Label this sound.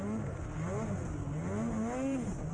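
snowmobile engine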